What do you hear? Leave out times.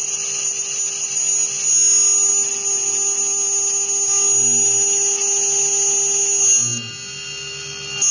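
CNC router spindle at 12,000 RPM driving a 3 mm carbide endmill through 1/2-inch polycarbonate: a steady high-pitched whine with cutting hiss.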